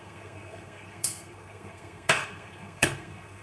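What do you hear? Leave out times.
Water boiling in a steel pan, a steady bubbling hiss.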